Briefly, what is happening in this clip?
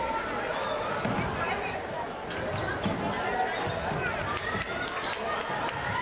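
Basketball dribbled on a hardwood gym floor, with spectators' voices and shouts echoing around a large gymnasium.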